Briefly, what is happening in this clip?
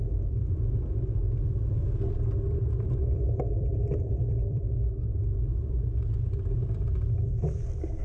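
Steady low rumble of wind on the microphone and tyres rolling along a path as a bicycle is ridden.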